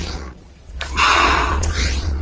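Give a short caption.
A man's heavy breathing from exertion during explosive push-ups.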